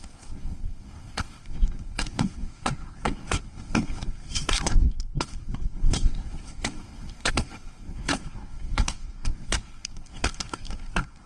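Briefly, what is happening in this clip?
Small hatchet chopping and splitting firewood on a tree-stump chopping block.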